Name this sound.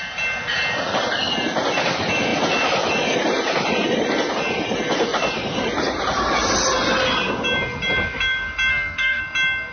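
crossing bell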